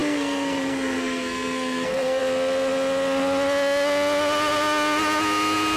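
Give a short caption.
A racing superbike's engine running at high revs, its note dipping and rising again.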